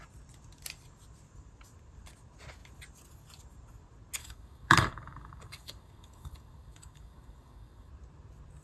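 Scissors snipping through magazine paper in a scatter of short, quiet clicks, with a louder knock about four and a half seconds in.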